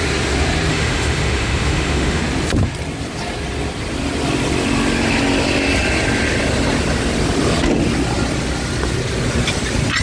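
Car engine idling with a steady low hum, broken by two thumps: a sharper one about two and a half seconds in and a louder, heavier one about seven and a half seconds in.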